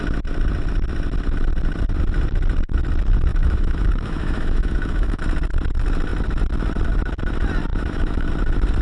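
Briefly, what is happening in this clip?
Kubota ZT155 walk-behind tractor's single-cylinder diesel engine running loud and steady, hauling a trailer loaded with rice sacks through deep mud.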